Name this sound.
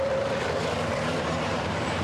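racing truck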